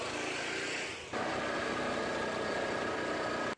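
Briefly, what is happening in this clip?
Kawasaki Mule 610 utility vehicle's small single-cylinder engine running as it drives, its pitch rising and falling, with several abrupt jumps in level.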